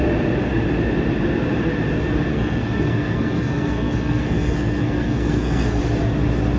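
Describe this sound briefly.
Inside a Yokohama Blue Line 3000S subway car: running noise of the train on the rails.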